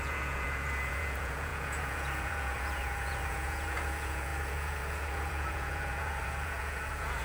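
Fiat-Hitachi FH200.3 excavator's diesel engine running steadily as it digs and lifts its loaded bucket, a continuous low drone.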